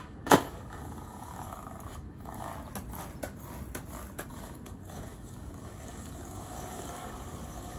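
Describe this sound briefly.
Skateboard clacking on pavement.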